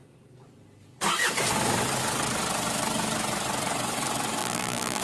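Isuzu 4HG1 four-cylinder diesel engine starting about a second in and settling into a steady idle, running without the misfire that clogged injector nozzle tips had caused.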